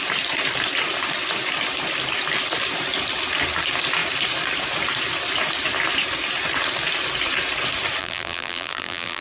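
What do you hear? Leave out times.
Batter-coated chicken pieces deep-frying in hot oil: a steady sizzle full of small crackling pops.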